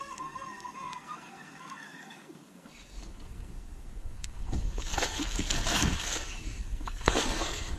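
A hooked zander thrashing at the surface beside a landing net, in two loud bouts of splashing about four and a half and seven seconds in. Before that, a wavering high whine fades out about two and a half seconds in.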